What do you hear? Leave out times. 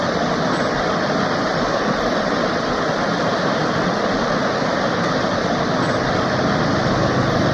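River water running over stones, a steady rushing hiss.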